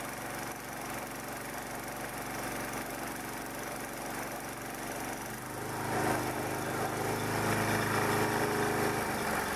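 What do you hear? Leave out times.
3.5 horsepower Tecumseh single-cylinder small gasoline engine running flat out on a dynamometer, shaking heavily on its mount.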